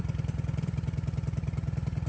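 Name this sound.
motorcycle engine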